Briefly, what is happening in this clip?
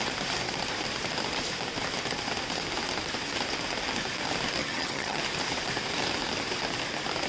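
Steady rain falling, an even, unbroken wash of drops.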